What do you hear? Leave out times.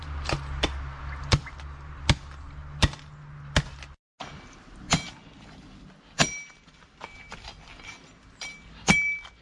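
A blade chopping a barracuda on a chopping block.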